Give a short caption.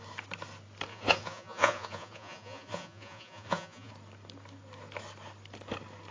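A small plastic box being cut to shape and handled.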